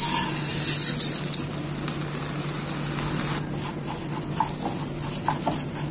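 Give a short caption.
Kitchen preparation sounds.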